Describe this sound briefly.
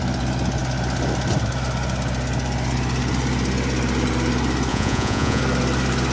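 Kubota L4508 tractor's diesel engine running at a steady pitch as the tractor drives through deep paddy-field mud.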